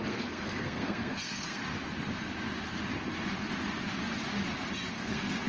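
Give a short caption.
Freight cars rolling past close by, steel wheels clattering steadily over the rail joints.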